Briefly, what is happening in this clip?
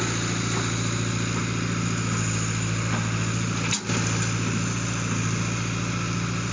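International Harvester 3500A backhoe-loader's engine running steadily, with a few sharp knocks.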